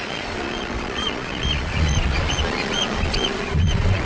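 A bird calling over and over, a short high note repeated two or three times a second, with a low rumbling noise that builds in the second half.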